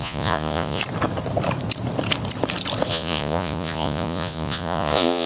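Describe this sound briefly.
Close-miked mouth sounds of eating spicy noodles: wet slurping and sticky chewing, with many small clicks and several longer slurps spread through.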